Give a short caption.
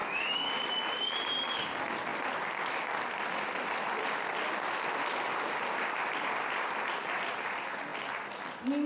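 Audience applauding.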